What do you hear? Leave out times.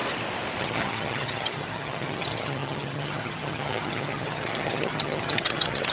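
Small sea waves washing against granite jetty boulders as a steady rush.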